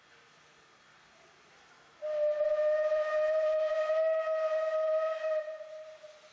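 Steam locomotive 433.002's whistle sounding one long, steady note of about four seconds, starting about one and a half seconds in and then fading away.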